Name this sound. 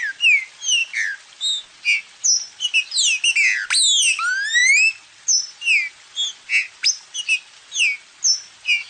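songbird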